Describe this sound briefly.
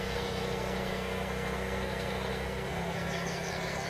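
RC model container ship's motor and propeller running with a steady hum.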